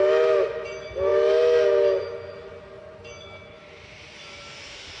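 Reading Blue Mountain & Northern 425, a 4-6-2 Pacific steam locomotive, sounding its chime whistle: a short blast, then a longer one, each a chord of several tones. A steady hiss follows.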